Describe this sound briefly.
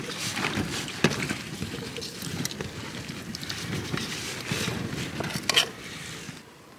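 Mealtime handling sounds: a steel spoon clinking and scraping in a steel bowl of paneer curry while hands tear roti.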